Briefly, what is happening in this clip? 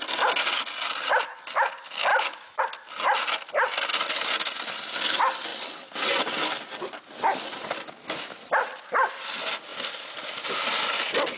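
A dog barking and yipping repeatedly in short calls, over a steady rough scraping hiss.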